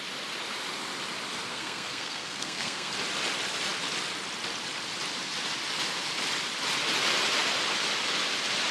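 Small sea waves breaking and washing over a shallow beach: a steady rushing hiss that swells twice, in the middle and late in the stretch.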